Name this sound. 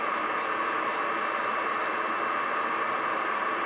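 belt grinder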